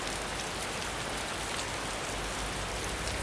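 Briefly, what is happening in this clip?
Steady rain falling on leaves in woodland: an even hiss, with scattered sharp taps of single drops.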